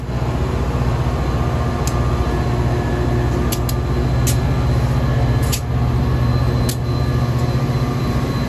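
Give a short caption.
Metra EMD F40PH diesel locomotive's engine running steadily at close range, a loud, even low hum that does not change. A few sharp clicks sound over it at irregular moments.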